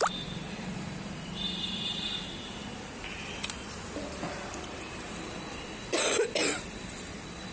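A person coughs, a loud double cough about two-thirds of the way in, with a few light clicks before it.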